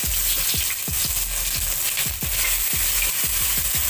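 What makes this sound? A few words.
frying pan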